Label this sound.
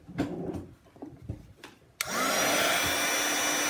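heat tool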